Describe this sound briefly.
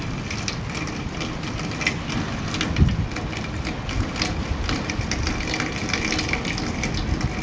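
Gusty wind on the microphone: uneven low buffeting over a steady rushing noise.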